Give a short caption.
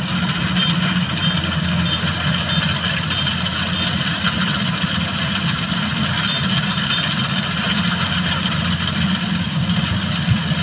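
Rice combine harvester's diesel engine running steadily with the hum of its threshing machinery as it harvests a rice paddy.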